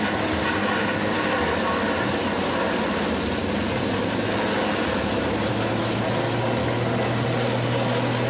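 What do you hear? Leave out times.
Livestock-feed chopper (forage shredder) running steadily, a continuous low hum under a loud whirring noise, as green fodder stalks are fed in and shredded.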